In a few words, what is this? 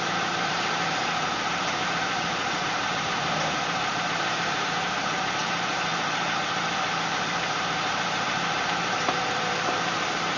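car engine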